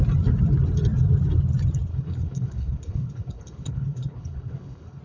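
Low engine and road rumble inside a moving car's cabin, with a few faint light ticks. The rumble dies away over the second half.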